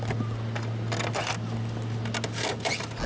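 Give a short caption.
Cordless drill backing out the screws that hold down an RV rooftop air conditioner shroud, with a steady motor hum and several sharp clicks and knocks of the tool and screws.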